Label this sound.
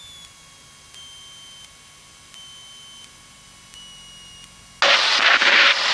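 airplane engine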